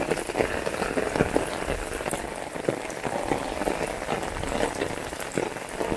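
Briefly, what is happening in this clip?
Rain pattering on an umbrella held overhead: a steady, dense patter of drops with no break.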